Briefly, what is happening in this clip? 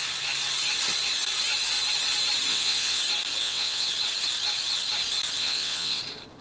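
Fuel pump running steadily as it sucks gasoline back out of an RC helicopter's tank through the secondary clunk line into a fuel can.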